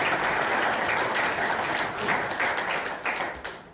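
Audience applauding, a dense patter of many hands clapping that dies away toward the end.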